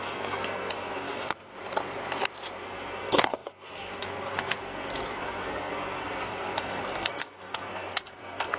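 A thread tap being backed out of a bolt hole in a chainsaw's aluminium cylinder and metal tools handled: a steady noise, a sharp click about three seconds in, and scattered light metallic ticks in the last couple of seconds.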